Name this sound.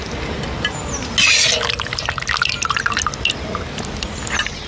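spatula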